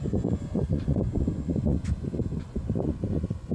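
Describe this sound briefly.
An RC plane's electric brushless motor (2212, 1400KV) and 8x6 propeller spin up.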